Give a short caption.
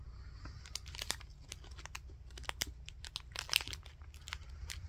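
A chocolate bonbon's wrapper crinkling and tearing as it is unwrapped by hand, in many short irregular crackles.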